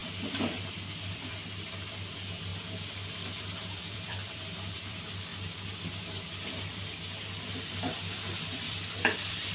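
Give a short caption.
Pieces of pork large intestine sizzling steadily in a thick sauce as they are stir-fried in a non-stick pan, over a steady low hum.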